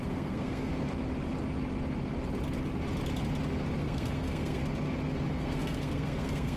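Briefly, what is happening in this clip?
Scania K230UB bus's diesel engine running steadily under way, heard from inside the saloon, with a dense low drone and a steady hum that holds one pitch.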